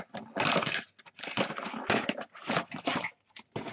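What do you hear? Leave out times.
Packs of trading cards being torn open and handled: irregular bursts of tearing and crinkling wrapper, and the rustle of cards and cardboard, with short gaps of quiet between them.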